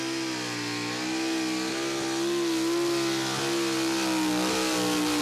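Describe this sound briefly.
A pulling truck's engine running hard under load on the sled.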